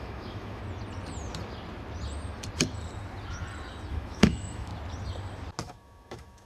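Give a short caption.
Sharp plastic clicks as a Chevrolet Volt wiper blade is handled and clicked into place on its arm, with birds chirping behind.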